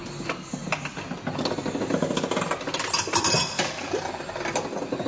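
Hand-cranked wooden sound machine built to imitate crickets chirping: the crank drives a chain-and-sprocket mechanism that sets off a dense, steady clatter of clicks, scrapes and rattles.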